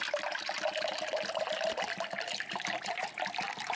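Water poured in a steady stream into a stainless steel tumbler, splashing, with the filling tone rising slowly as the tumbler fills.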